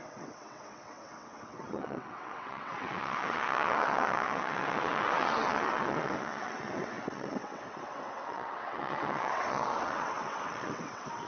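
Road traffic: two vehicles passing, their noise swelling and fading, the first a long rise and fall through the middle and the second near the end.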